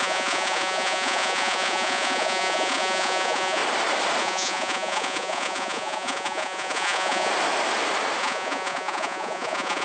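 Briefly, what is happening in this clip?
Ocean surf washing onto a sandy beach.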